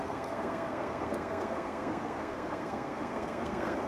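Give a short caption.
JR Central 211 series 5000-subseries electric train running along the line: a steady rolling noise of wheels on rail, heard from inside the front car behind the driver's cab.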